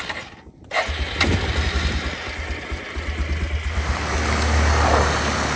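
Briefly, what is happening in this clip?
ATV engine running steadily while riding across the ice.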